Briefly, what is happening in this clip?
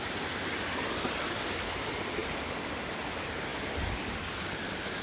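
Steady rush of a hundred-foot waterfall running at low flow, falling onto rocks.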